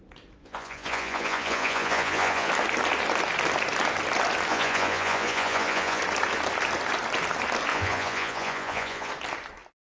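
Audience applauding, breaking out about half a second in after a brief hush, then cut off abruptly near the end.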